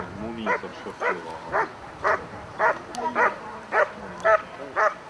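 Dog barking steadily, about two barks a second, while guarding a helper who holds a padded sleeve: the hold-and-bark of protection work.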